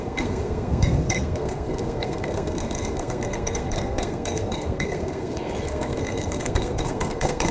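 Wire whisk beating an egg yolk, sugar and cornstarch mixture in a glass bowl for pastry cream: rapid, uneven clicking of the metal wires against the glass.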